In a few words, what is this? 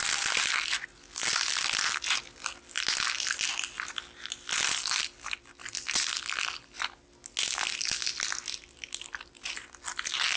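clay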